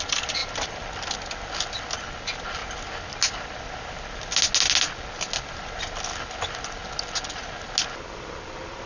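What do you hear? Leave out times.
Electrical wires and clear plastic wire connectors being handled in a plastic junction box: scattered small clicks and rustles.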